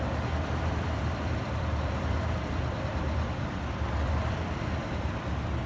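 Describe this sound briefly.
Hyundai dump truck's diesel engine running steadily with a deep rumble while its hydraulic hoist raises the tipper bed to dump a load of soil.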